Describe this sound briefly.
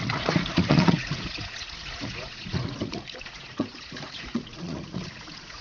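Irregular knocks and scrapes of a wooden boat and the wooden frame of a large round lift net being handled against it, with the net rustling.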